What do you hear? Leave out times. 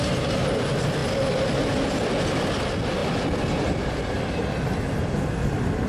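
Freight train hauled by an ET22 electric locomotive passing close by.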